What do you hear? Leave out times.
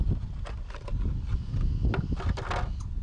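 Handling noise from a Traxxas Bandit RC buggy being picked up and its body shell taken off.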